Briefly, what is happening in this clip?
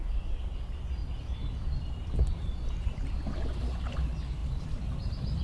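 Outdoor river ambience: birds calling faintly again and again.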